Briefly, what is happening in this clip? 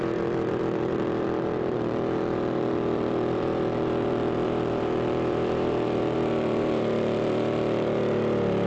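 Twin-cylinder pulling garden tractor engine running hard under load as it drags the weight sled down the track.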